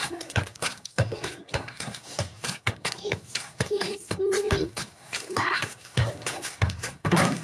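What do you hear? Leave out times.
A toddler's high-pitched babbling and wordless vocalising, in short calls throughout, with frequent short knocks and thumps mixed in.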